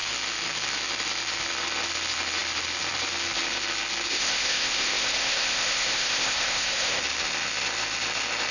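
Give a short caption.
MIG welder arc running a bead on quarter-inch steel plate, a steady crackling hiss.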